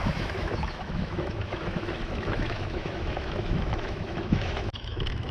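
Bicycle tyres rolling and splashing through standing water on a flooded trail, with wind buffeting the microphone. The sound changes abruptly about four and a half seconds in.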